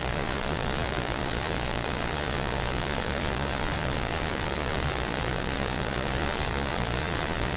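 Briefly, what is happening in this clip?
Waterfall in flood, swollen and muddy from heavy rains, its falling water making a steady, unbroken rush.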